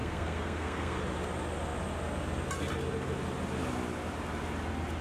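Steady low rumble of background noise, with a single sharp clink about two and a half seconds in.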